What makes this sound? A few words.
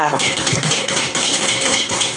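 stirring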